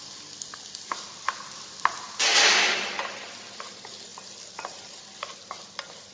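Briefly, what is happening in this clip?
Chopped vegetables sizzling in a small non-stick pan.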